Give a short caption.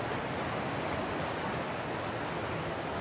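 A waterfall: a steady rush of falling water.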